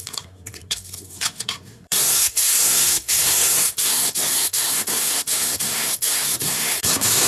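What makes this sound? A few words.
spray gun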